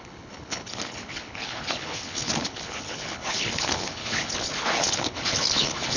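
Layered green rubber gloves rubbing and rustling against each other and against a strap, starting about half a second in, with a few sharp clicks along the way.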